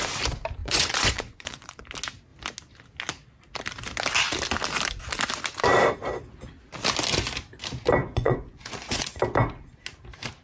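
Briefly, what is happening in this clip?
Crinkling and rustling of something being handled.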